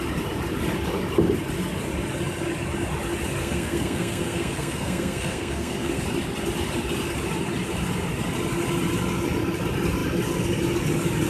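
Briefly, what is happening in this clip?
PAT 10 seed-cleaning machine running steadily as field peas pass through its hopper and sieves: an even mechanical hum with a constant tone over a rushing noise.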